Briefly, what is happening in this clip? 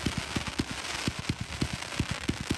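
Brothers Flood Red 61-shot 500-gram firework cake firing.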